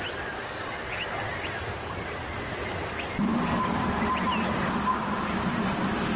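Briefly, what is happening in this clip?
Steady high-pitched insect drone.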